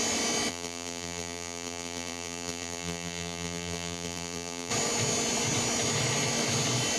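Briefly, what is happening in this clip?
VAX 4000-100A minicomputer running, its cooling fans giving a steady whir with several steady whining tones.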